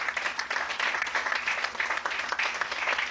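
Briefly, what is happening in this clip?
Theatre audience applauding steadily, many hands clapping at once in a dense, even patter.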